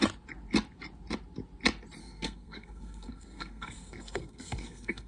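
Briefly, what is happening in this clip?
A person eating from a plastic bento tray with wooden chopsticks: quiet chewing.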